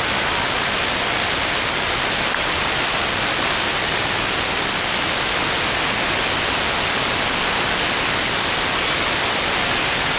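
Steady, even hiss of background noise, with a single sharp click about two seconds in.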